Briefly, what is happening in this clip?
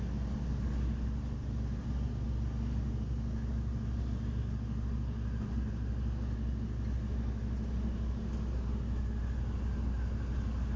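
Inside a Stadler GTW diesel light rail car under way: the diesel engine's steady low drone with the rumble of the wheels on the rails.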